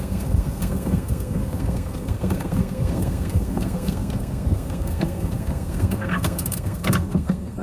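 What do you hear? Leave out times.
Club Car golf cart driving over a rough grassy track.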